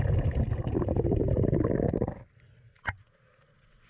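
Muffled water rushing and bubbling around an action camera plunged under the river surface, loud for about two and a half seconds and then cutting off abruptly; one sharp click follows about three seconds in.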